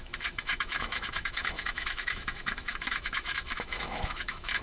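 Pencil scratching over the grey plastic hull panel of a scale model kit in quick, repeated short strokes, sketching marks onto the part.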